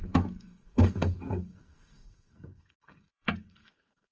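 A few sharp knocks and thuds: several close together in the first second and a half, and one more about three and a half seconds in.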